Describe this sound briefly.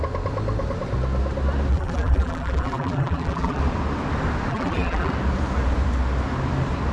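Road traffic on a city street.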